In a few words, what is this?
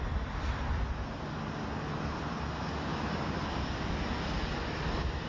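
jet engine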